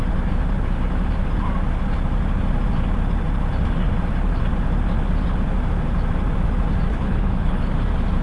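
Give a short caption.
Steady low drone of heavy diesel engines running, heard from inside a vehicle's cab through the windshield.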